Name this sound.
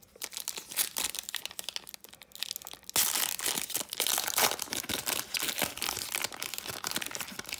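foil wrapper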